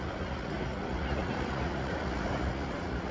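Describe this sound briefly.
Sea surf washing over shoreline rocks: a steady, unbroken rushing with no single wave standing out. A low, uneven rumble of wind on the microphone sits underneath.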